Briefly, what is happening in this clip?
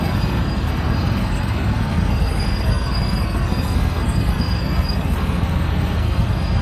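Diesel engine of a large fire tanker truck running as it drives slowly past, a steady low rumble.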